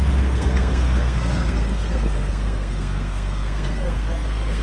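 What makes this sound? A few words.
car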